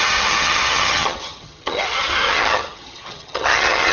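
Electric drill driving screws into the willow-pole chair frame, running with a whine in three bursts: one that stops about a second in, a short one about two seconds in, and another starting near the end.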